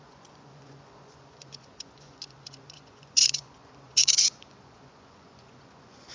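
Small plastic clicks and rattles from Beyblade top parts being handled and fitted together, with two louder, short rasping bursts about three and four seconds in.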